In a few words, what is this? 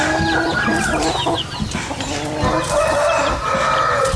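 chicken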